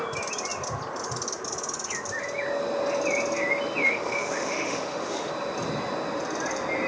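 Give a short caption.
Small songbirds chirping in short, repeated twitters over a steady outdoor background hiss.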